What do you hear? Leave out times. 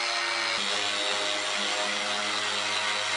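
Angle grinder with a sanding disc running against a sheet-steel cabinet top, stripping off old paint and rust: a steady loud motor whine over the rasp of the disc.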